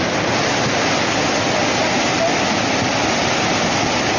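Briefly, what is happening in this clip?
A muddy river in flood (a huayco mudflow) rushing past in a steady, dense roar of churning water, heaviest in the low end.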